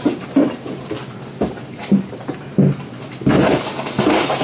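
Foam packing peanuts and cardboard rustling as hands dig through a shipping box: a few light taps and rustles, then louder rustling about three and a half seconds in.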